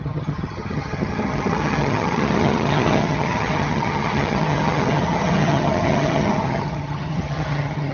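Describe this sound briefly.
Electric multiple-unit passenger train passing close below at speed.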